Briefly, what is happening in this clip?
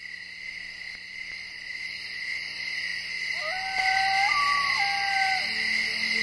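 Ambient opening soundtrack fading in: a steady high-pitched shimmer.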